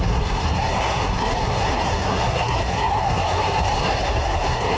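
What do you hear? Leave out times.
Supercharged drag-race engines idling loudly and steadily at the starting line; neither car launches.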